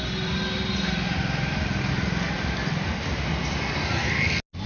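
Small motor scooter engine running as it passes close by, rising in pitch shortly before the sound cuts off abruptly.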